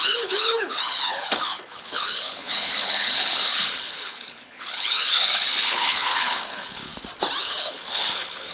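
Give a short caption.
Toy ride-on ATV whining as it is run and rolled across the floor. The high whine wavers in pitch and drops out briefly several times.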